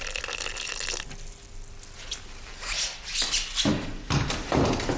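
Hot water running from a water dispenser's tap into a glass for about a second, then several dull thumps near the end, the loudest about three-quarters of the way through.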